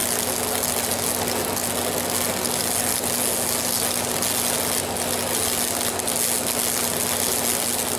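High-voltage current from a microwave oven transformer arcing through wet, baking-soda-soaked pine straw: a steady, loud electric buzz and crackle with a low mains hum underneath, as the tinder begins to smoke.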